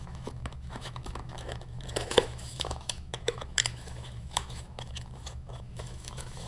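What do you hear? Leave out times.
Plastic packaging crinkling and rustling as the receiver's setup microphone and its parts are unwrapped by hand. Irregular crackles run throughout.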